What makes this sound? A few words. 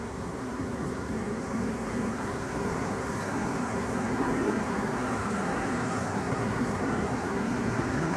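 electric locomotive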